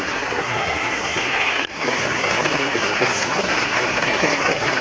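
Water pouring from a pipe into a concrete tank, a steady rushing that drops out for a moment about two seconds in and then carries on.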